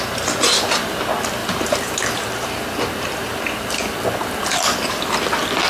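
Close-miked mouth sounds of two people eating oxtail kare-kare with rice by hand: chewing and biting, with scattered short smacking clicks, the sharpest about four and a half and five and a half seconds in.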